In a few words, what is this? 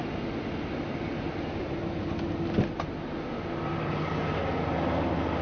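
truck engine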